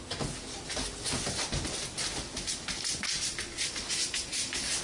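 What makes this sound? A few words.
dog claws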